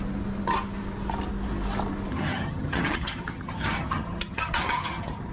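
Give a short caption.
Reverse vending machine running with a steady hum while bottles are pushed one at a time into its round intake, with repeated clunks and clatter as each bottle is taken in and carried away.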